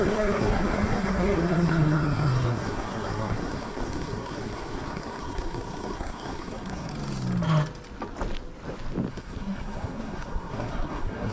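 Electric e-bike hub motor whining, its pitch falling as the bike slows and rising again as it speeds back up near the end, over wind rush on the microphone and tyre noise on pavement. A few light clicks come just past the middle.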